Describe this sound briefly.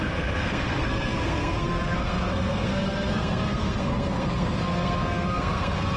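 Onboard sound of a VLR 100 two-stroke kart engine at racing speed.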